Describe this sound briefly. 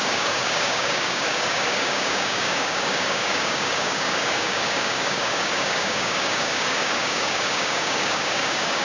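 Steady rushing noise of water sprays and running machinery on a fish processing line.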